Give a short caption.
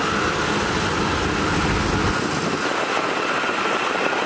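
Heavy diesel road construction machinery running steadily, with a thin high whine held over the engine rumble.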